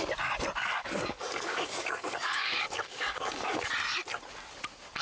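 A boy panting hard and crying out in quick, uneven, breathy bursts.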